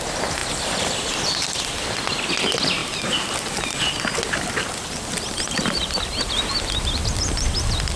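Small birds singing, with a run of short, quick, high chirps in the middle, over scattered clicks and rustles of gear being handled. A low rumble comes in near the end.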